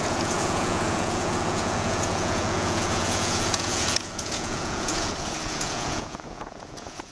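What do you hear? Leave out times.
Engine and road noise of a moving city bus heard inside the passenger cabin.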